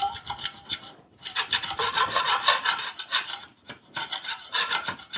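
Metal hand scraper rasping along a wall in quick repeated strokes, scraping off an old decorative plaster coating, with two short pauses, about half a second in and near three and a half seconds in.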